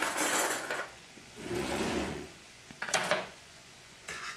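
Metal kitchen utensils scraping and clinking in a skillet of thick cream cheese sauce as it is stirred, first a wire whisk, then a fork. There is a loud burst of scraping at the start and a few sharp clinks a little after three seconds in.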